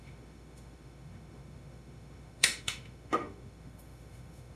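Three short, sharp knocks close together about two and a half to three and a half seconds in: a small bottle and a salt shaker knocked down and handled on a kitchen countertop as vanilla and salt go into a mixing bowl.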